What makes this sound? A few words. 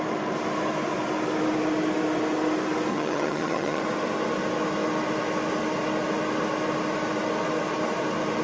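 fire engine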